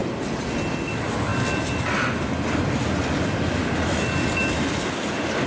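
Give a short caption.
Double-stack intermodal freight train passing: the steady rumble and rattle of its loaded container well cars rolling over the rails.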